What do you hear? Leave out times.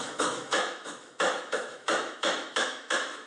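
A kitchen knife chopping on a cutting board.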